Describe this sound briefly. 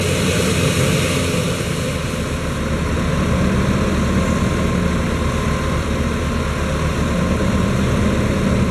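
Large farm tractor engines running steadily, with a slow wavering low hum.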